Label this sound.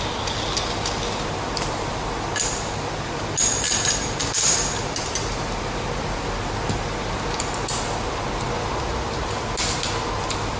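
antenna parts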